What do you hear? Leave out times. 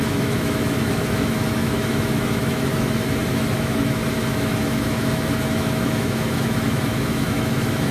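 Tractor and PTO-driven New Holland round baler running steadily while picking up and baling hay, an even machine hum with a few constant tones that never changes pace.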